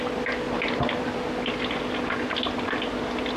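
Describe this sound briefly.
Fish cakes deep-frying in a pot of hot oil, giving faint, irregular crackles and pops, over a steady low hum.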